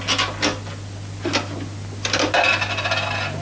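Curtain rings clinking on a metal curtain rail as the curtains are drawn. A few single clicks come first, then about two and a half seconds in a quick rattling run that rings on briefly.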